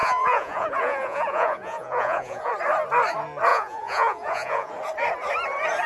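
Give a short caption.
Many sled dogs barking, yipping and whining at once in a continuous, overlapping chorus.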